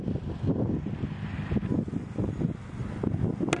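Wind buffeting the microphone, with one sharp crack near the end as a baseball bat hits a ball off a batting tee.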